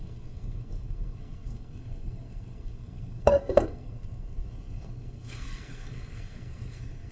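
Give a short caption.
Finely chopped fresh herbs sizzling in a dry stainless steel frying pan as they are stirred with a spatula.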